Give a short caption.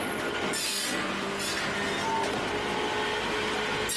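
Hakki Pilke OH60 firewood processor, run off a Massey Ferguson 1020 tractor, sawing and splitting slab wood into stovewood. The machine runs steadily, with several short, louder bursts as pieces are cut.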